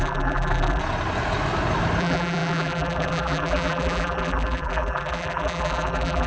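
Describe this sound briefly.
Heavy diesel truck engine idling steadily, a low, even drone.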